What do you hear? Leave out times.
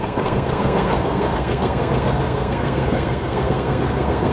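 Passenger train running at speed, heard from an open coach doorway: a loud, steady rumble of the wheels on the rails.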